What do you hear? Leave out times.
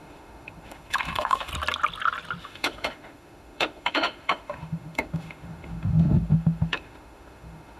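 Salad being served and eaten.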